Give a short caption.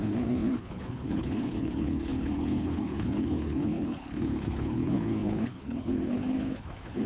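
Enduro dirt bike engine, heard from the rider's own bike, revving and dropping off again and again as the throttle is opened and closed over rough trail.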